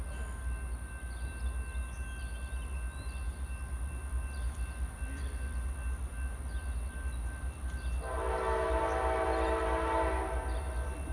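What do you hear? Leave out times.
Steady low rumble around the rail line.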